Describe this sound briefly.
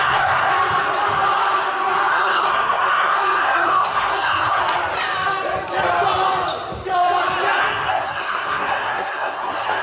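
A volleyball rally in a large, echoing gym: knocks of the ball being struck and hitting the wooden floor, with players calling out.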